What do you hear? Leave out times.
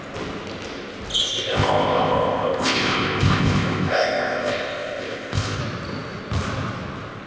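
A basketball being dribbled and bounced on a gym's hard floor, many sharp thuds, with short high sneaker squeaks and players' brief shouts echoing in the large hall.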